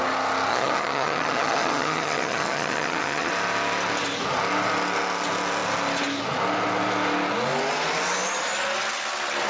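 Ford Mustang drag car's engine running loud and high on the starting line, its note holding steady with a few brief dips, then rising in pitch near the end as the car launches.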